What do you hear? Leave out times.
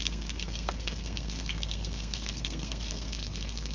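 Light rain falling steadily on a concrete slab and lawn: an even hiss sprinkled with the close ticks of single drops landing.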